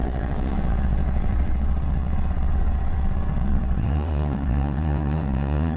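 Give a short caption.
Suzuki LT80 quad's small two-stroke single-cylinder engine running, heard close up from a camera mounted on the quad.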